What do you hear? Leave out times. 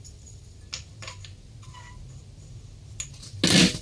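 A wooden wedge being pushed into and pulled out of a beech plane body: clusters of short wood-on-wood knocks and scrapes.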